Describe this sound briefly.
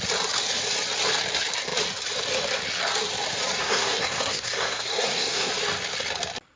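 Running water pouring into a basin while pond snails are tipped in and scrubbed by hand, the shells clattering against each other.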